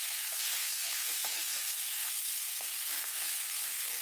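Liquid sizzling and boiling off in a hot black iron kadai, a steady loud hiss, while a long metal ladle stirs it, scraping and clinking against the pan a few times.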